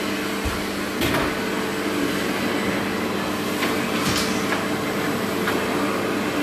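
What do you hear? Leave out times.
Knocks and clattering of things being handled and moved while cleaning behind a sofa, over a steady low hum.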